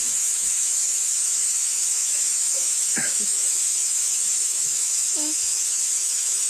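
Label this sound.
baby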